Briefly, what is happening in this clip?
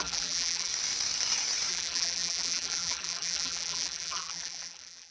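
Grated potato and carrot frying in hot oil with onions in a pan, a steady sizzle.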